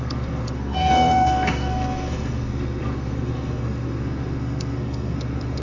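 Otis hydraulic elevator's arrival chime sounding about a second in: a bright bell-like ding followed by a fainter second tone, over a steady low hum in the car. Light clicks follow near the end as the car doors slide open.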